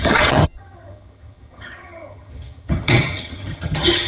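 A cat meowing twice, short and faint, about a second apart. Loud bursts of noise come at the start, ending abruptly, and again near the end.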